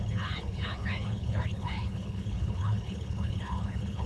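A 1940s Ford coupe hot rod's engine idling with a steady low rumble, the car barely creeping forward. Quick high chirps sound over it.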